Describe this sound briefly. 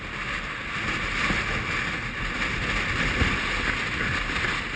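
Strong mountain wind blowing across the camera's microphone, a continuous gusting rush with low rumble.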